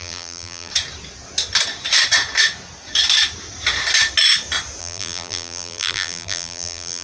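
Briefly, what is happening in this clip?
Steel wardrobe-frame tubes clinking and knocking against each other and the tiled floor as they are handled and laid out, in scattered clusters of sharp clicks, with some rustling of plastic wrapping.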